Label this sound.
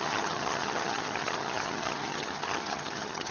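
applause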